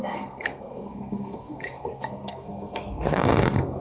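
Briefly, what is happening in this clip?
Plastic motor unit of a 500 W mixer grinder being handled and turned over, giving small scattered clicks and knocks.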